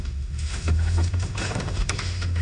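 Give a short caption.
Hand tools working on a car's starter bolts and wire connectors: a wrench clicking and clinking against metal bolts in irregular runs.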